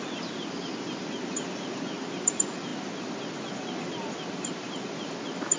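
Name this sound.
river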